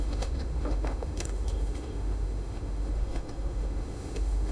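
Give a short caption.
Close-miked chewing of a mouthful of grilled sausage and chopped salad with mayonnaise: wet mouth sounds with small crunches and clicks, now and then a plastic utensil scraping and tapping on the plate. A steady low electrical hum runs underneath.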